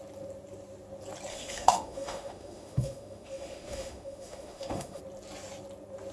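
Hands kneading soft yeast dough in a plastic bowl: faint squishing with a few soft knocks about a second apart, over a low steady hum.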